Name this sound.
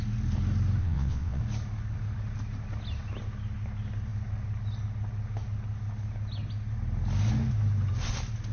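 vehicle engine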